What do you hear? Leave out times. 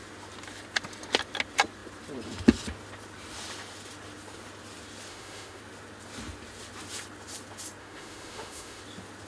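Handling noise of a Fujinon XF 23mm F1.4 R camera lens in gloved hands: scattered small clicks and knocks with soft rubbing as the lens and its rings are handled.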